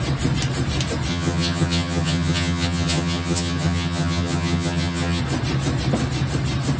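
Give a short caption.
Whirlpool washing machine running through a load of towels, a steady motor hum with a constant churning rush.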